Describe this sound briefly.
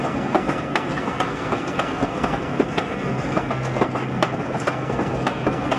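Deltic 55002's twin Napier Deltic two-stroke diesel engines drone under power as the locomotive passes.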